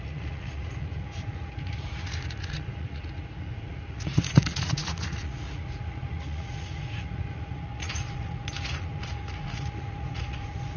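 Cast copper and bronze arrowheads clinking against one another as they are handled and set down, with a cluster of clinks about four seconds in and lighter clicks a few seconds later. A steady low hum runs underneath.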